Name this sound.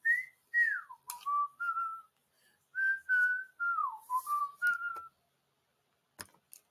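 whistling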